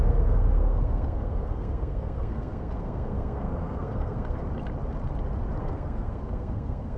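A low rushing rumble that slowly fades away.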